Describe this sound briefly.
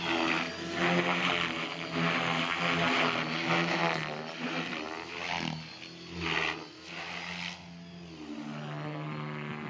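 Align T-Rex 600E Pro electric RC helicopter in flight: its rotor and motor give a steady pitched drone that keeps sliding up and down as it climbs, turns and passes.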